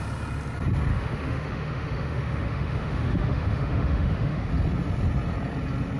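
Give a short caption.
Farm tractor's diesel engine working a front-end loader, revving up and down as the bucket digs into and lifts gravel.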